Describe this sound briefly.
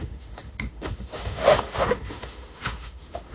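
Cardboard box and its packaging being opened and handled: irregular rustling and scraping of card and paper.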